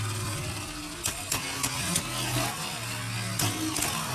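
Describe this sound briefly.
Two Beyblade tops spinning in a plastic stadium, with a steady low whir and sharp clicks as they strike each other.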